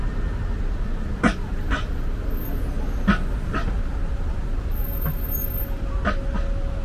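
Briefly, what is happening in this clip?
Car driving, with a steady low road and engine rumble.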